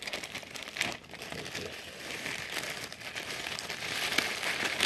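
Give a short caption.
Crinkling of a plastic chip bag as crushed chips are poured out of it into a zip-top plastic bag, the crumbs rustling and ticking against the plastic.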